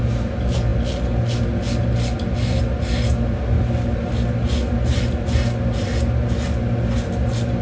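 Double-edge safety razor with an open-comb head scraping through lathered stubble on the neck: faint, short rasping strokes, about two or three a second.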